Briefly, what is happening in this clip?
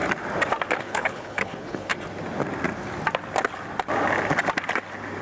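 Skateboard wheels rolling on smooth concrete, with clusters of sharp clacks as the board is popped and landed in flatground tricks.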